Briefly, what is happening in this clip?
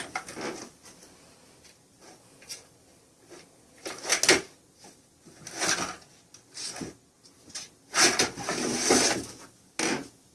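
A cat pawing at a round plastic cat toy and shoving it across a hardwood floor: irregular bursts of scraping and plastic clatter.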